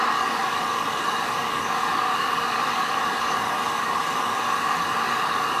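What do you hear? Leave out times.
Handheld heat gun blowing steadily as it pushes poured resin across the board.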